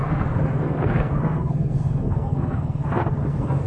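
Vehicle engine running at a steady low drone, with wind rushing over the microphone in faint swells.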